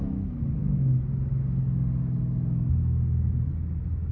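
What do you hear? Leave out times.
Dodge Challenger R/T's 5.7-litre Hemi V8 running under load, heard from inside the cabin with the car set to its louder track mode.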